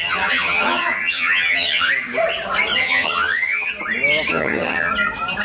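White-rumped shama singing continuous, varied phrases of quick rising-and-falling whistled notes, with other birds singing over it at the same time.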